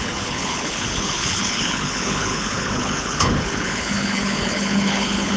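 Steady machine noise from a hydraulic baler and its feed conveyor running, with a single knock about three seconds in and a low steady hum that sets in about three and a half seconds in.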